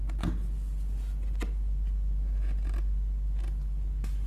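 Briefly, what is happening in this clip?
Stiff white card insert from a clear phone case being flexed and handled in the fingers.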